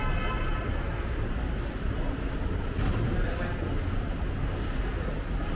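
Steady low rumble of road traffic and car engines, with one sharp knock about two and a half seconds in.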